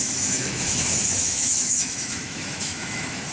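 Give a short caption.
Florida East Coast Railway intermodal freight cars, double-stack container well cars and trailer flat cars, rolling past close by: a steady rumble of steel wheels on the rails.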